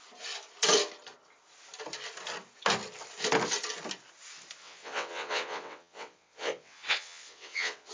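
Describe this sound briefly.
Kerosene cans being handled on a tiled floor: a plastic jerry can and a small metal tank shifted, scraped and knocked, with caps twisted off, making an irregular run of scrapes and rasps.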